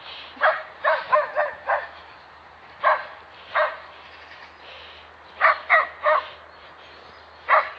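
A dog barking repeatedly: a quick run of about five barks, then groups of two or three with short pauses between.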